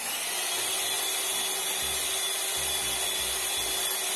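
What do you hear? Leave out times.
Electric hand mixer running, its beaters whisking raw eggs in a glass bowl: a loud, steady motor whine.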